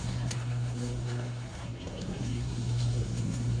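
A faint steady low hum, with a couple of light ticks.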